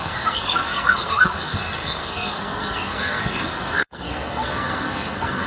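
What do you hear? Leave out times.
Crows cawing.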